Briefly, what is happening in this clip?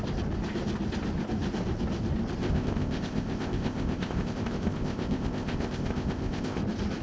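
BR Standard Class 4 2-6-4 tank steam locomotive 80002 running at speed, heard from alongside its cab: a steady, loud rush of running noise with the wheels clicking over the rail joints.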